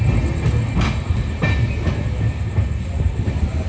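LHB passenger coaches of a departing express rolling past close by: a steady low rumble of wheels on rail, with two sharp clacks about a second and one and a half seconds in. The rumble fades near the end as the last coach moves off.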